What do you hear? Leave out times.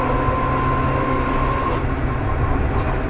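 Seibu 2000 series electric train running.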